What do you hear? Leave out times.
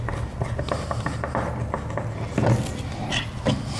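Screwdriver driving the mounting screws of a push-button station and hands handling its housing.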